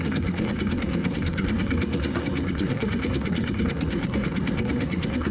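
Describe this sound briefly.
A small fishing boat's engine running steadily with an even, rapid firing beat.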